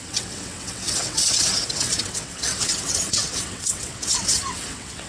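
Thin dry sticks catching fire in a clay wood-burning stove (chulha), crackling and popping irregularly, with one sharp pop about three seconds in.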